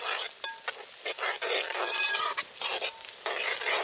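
Chopped onions and dried red chillies sizzling in hot oil in a metal pot, stirred with a steel ladle that scrapes the pot; the sizzle swells and dips with each stroke.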